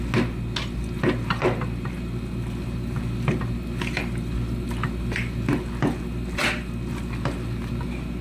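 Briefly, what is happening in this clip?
A metal fork clinking and scraping against a mixing bowl while eggs are stirred into cooked spaghetti and grated cheese.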